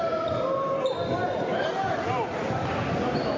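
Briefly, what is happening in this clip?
Several basketballs bouncing on a hardwood gym floor during a shootaround, with voices talking and calling out in a large, echoing gym.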